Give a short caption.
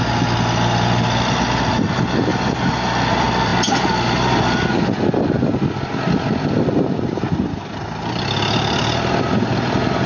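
Kubota tractor's diesel engine and a dump truck's engine running, the truck raising its bed to tip out a load of soil.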